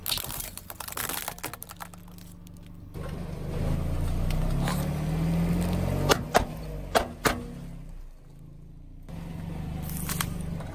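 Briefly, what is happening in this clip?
A car creeping over objects with its engine running low.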